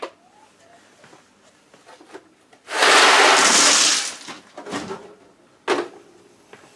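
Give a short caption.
Ice cubes tipped out of a plastic ice-maker bin and poured onto ice in a soft-sided cooler.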